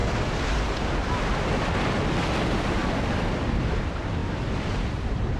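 Ocean surf washing in over the rocks of a cove below the cliff, with wind buffeting the microphone as a low rumble. The wash swells about one and a half to two and a half seconds in.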